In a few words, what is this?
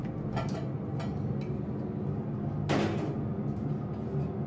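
wok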